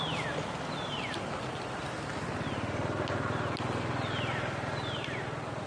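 Outdoor ambience with a steady low motor hum that swells slightly midway. Over it come several short, high chirps that each fall quickly in pitch, about one a second, and a few sharp ticks.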